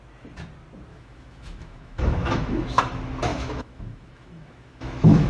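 Bootz Nextile tub-surround panel scraping and knocking against the wall and lower panel as it is slid into place, in two rough bursts, the second starting with a sharp knock, the loudest sound.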